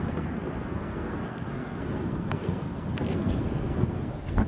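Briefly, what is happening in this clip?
Skateboard wheels rolling fast on asphalt, heard as a steady rumble mixed with wind buffeting the microphone.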